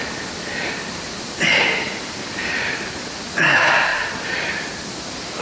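A man breathing hard while doing oblique crunches: a sharp, forceful exhale on each rep, about every two seconds, with quieter inhales in between.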